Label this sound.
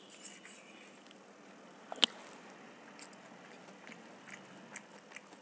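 fork and plate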